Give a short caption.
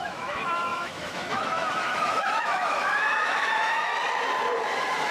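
Riders on the Expedition Everest roller coaster screaming and yelling in long rising and falling cries over a steady rush of wind and the running coaster train.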